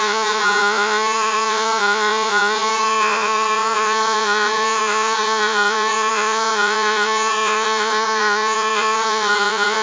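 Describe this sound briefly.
Shandong Nuoman NM-E10 mini excavator's engine running at full throttle while digging a trench, a steady drone at one pitch that wavers slightly and continually as the load changes.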